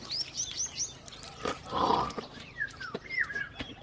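Water from a hand pump splashing as a man washes his face, with a noisy burst about two seconds in that is the loudest sound. Birds call throughout: a quick run of rising-and-falling chirps in the first second and a few falling whistles later.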